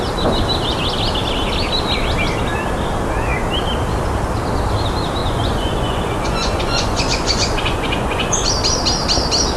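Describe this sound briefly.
Small birds singing in short, high trills and chirps over a steady background hiss.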